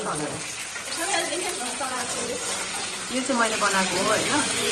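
Food frying and sizzling in a pan, a steady hiss, with a person talking over it in short stretches.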